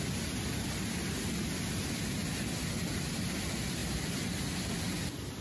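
Steady rushing of a mountain stream, an even hiss of flowing water with no distinct events; its tone shifts slightly near the end.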